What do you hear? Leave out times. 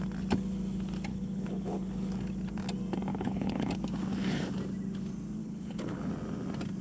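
Power windows and convertible-top mechanism of a 1999 Jaguar XK8 running.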